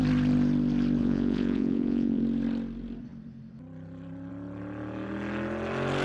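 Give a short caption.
Bentley Continental GT3 race car's twin-turbo V8 at racing speed on track.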